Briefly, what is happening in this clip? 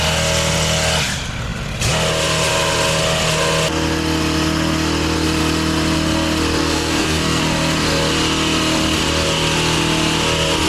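Gas-powered pole hedge trimmer running at high throttle, its small engine steady.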